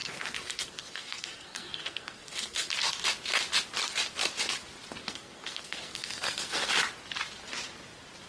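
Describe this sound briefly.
Plastic packaging crinkling and rustling in the hands in irregular bursts, as small items are unwrapped.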